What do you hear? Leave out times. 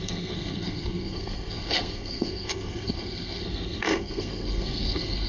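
Crickets chirping in a steady pulsing trill in the background.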